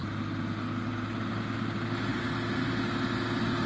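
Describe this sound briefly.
Case IH 5140 tractor's diesel engine working steadily under load while pulling a plough through the soil.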